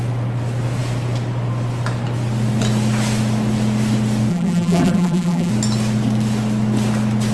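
A few light clinks of chopsticks, a spoon and ceramic bowls being handled at the table, over a steady low hum.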